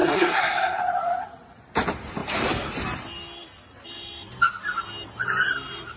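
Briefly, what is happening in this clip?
Pickup truck doing donuts.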